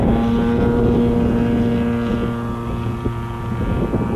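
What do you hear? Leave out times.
Distant drone of a radio-controlled Yak 54 aerobatic plane's OS 1.60 FX two-stroke glow engine and propeller, muffled by a Bisson Pitts-style muffler, running at a steady pitch in flight.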